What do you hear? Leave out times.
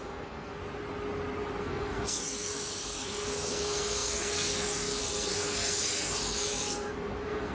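Paint spray gun hissing as clear coat is sprayed onto a motorcycle fuel tank, over a steady hum.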